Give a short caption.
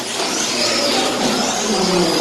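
Electric radio-controlled short-course cars racing on an indoor track.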